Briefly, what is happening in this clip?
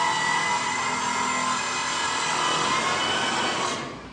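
Portable band saw cutting through steel square tubing.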